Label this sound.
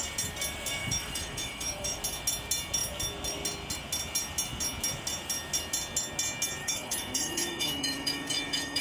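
crossing bell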